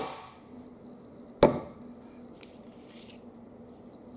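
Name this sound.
wooden blocks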